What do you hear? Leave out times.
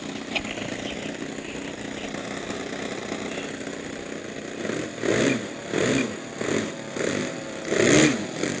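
Twin engines of a large RC P-38 Lightning model running on the ground.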